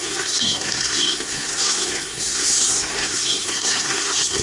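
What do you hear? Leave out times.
Soaked chickpeas and other pulses poured from a metal bowl into a pot of hot fat and frying dried meat, sizzling and hissing steadily as the wet grains hit the pan.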